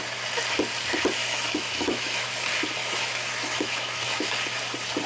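Squid, vegetables and udon sizzling in a frying pan as they are stir-fried, with utensils clicking and scraping against the pan several times a second.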